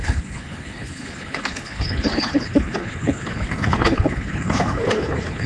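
Domestic hens clucking in short, scattered calls over a low steady rumble.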